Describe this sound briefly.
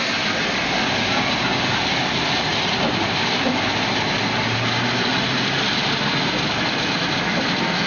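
2-8-0 steam locomotive No. 734 hissing steam in a loud, steady rush.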